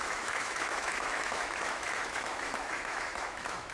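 Congregation applauding, dense clapping that dies away near the end.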